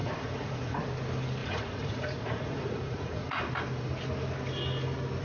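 Chopped cabbage simmering in a nonstick kadai just after water was added, a wet sizzle over a low steady hum. A wooden spatula knocks and scrapes against the pan a few times, loudest about three and a half seconds in.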